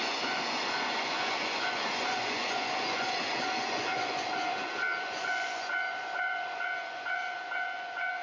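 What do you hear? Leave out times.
Railway level-crossing warning bell ringing steadily while a train approaches.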